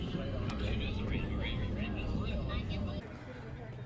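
Car in motion heard from inside the cabin: a steady low road and engine rumble with indistinct voices over it, which cuts off about three seconds in.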